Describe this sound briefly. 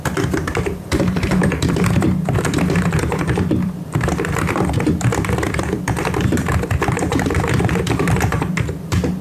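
Fast, continuous typing on a computer keyboard.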